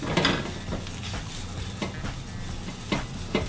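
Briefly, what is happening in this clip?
A utensil stirring and scraping a flour-and-margarine roux as it sizzles in a hot pan, browning lightly, with irregular clicks against the pan.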